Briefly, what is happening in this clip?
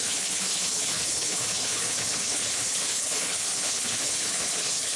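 Kitchen tap running water into a coffee maker's glass carafe at the sink, a steady rush that rises and falls in level a few times.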